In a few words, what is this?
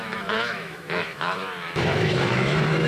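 dirt bike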